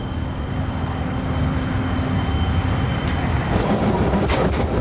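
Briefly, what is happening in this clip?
A steady outdoor hum with a faint high tone.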